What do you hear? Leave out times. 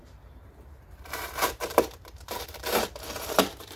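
Velcro hook-and-loop strips ripping apart in a few short rasping tears as a hard plastic scale RC Jeep Cherokee body is lifted off its chassis, with light plastic clicks before them.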